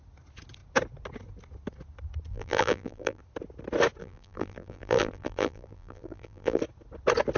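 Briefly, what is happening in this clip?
Scattered sharp clicks and taps with stretches of rustling and scraping, from small plastic model-kit parts being handled and fitted by hand.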